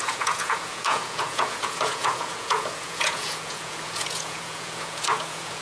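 Light, irregular clicks and taps of a copper wire being fitted under the terminal screw of an electric water heater element, mostly in the first three seconds or so, with one more a little past five seconds. A faint steady low hum runs underneath.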